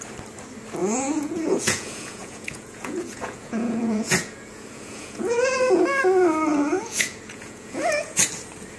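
Two small dogs, one a dachshund, play-fighting: several bouts of growling and whining calls that bend up and down in pitch, with a few short sharp yaps between them.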